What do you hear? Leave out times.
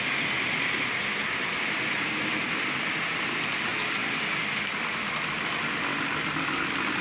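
Märklin model train, a diesel locomotive hauling hopper wagons, running on the track with a steady whirring of motor and wheels on rails.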